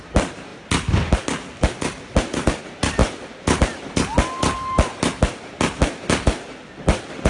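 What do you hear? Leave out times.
Klasek Bobr fanned firework cake firing a rapid, uneven barrage of bangs and crackling bursts.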